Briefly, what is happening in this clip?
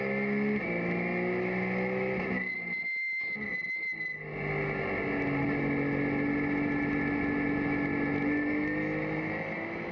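Porsche 911 GT3 Cup race car's flat-six engine at racing speed, heard from inside the cockpit: the pitch climbs and drops in steps with each gear change.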